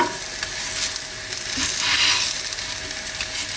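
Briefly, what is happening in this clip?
Breaded pork cutlets frying in sunflower oil in a pan that is not yet fully hot, a steady sizzle.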